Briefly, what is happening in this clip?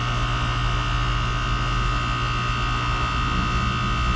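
2015 Goodman GSZ14 heat pump outdoor unit running in its defrost cycle, giving a steady low hum with fainter steady higher tones above it.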